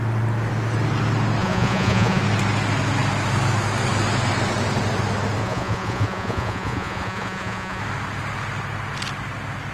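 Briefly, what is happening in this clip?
A car passing close by on the road.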